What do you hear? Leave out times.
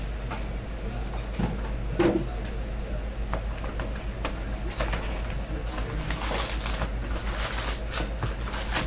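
Cardboard hobby box and its foil card packs being handled.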